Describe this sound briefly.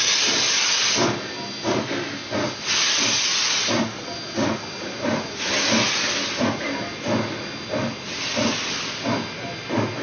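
NSW 32-class steam locomotive 3265 working past with its train.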